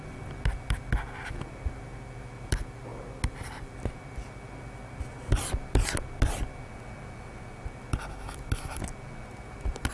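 Pen stylus tapping and stroking on a drawing tablet while handwriting: scattered short clicks and brief scrapes in a few clusters, over a faint steady hum.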